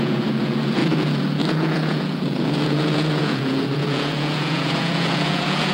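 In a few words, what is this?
race car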